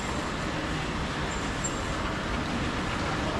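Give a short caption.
Steady ambient noise of a busy airport terminal hall: a low rumble of air handling with the indistinct bustle of travellers.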